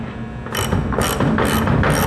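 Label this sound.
ratchet wrench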